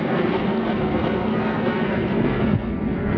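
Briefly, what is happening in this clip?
Airbus A350-900's Rolls-Royce Trent XWB engines at climb power as the jet passes overhead after takeoff.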